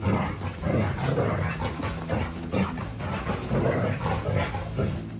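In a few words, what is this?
dog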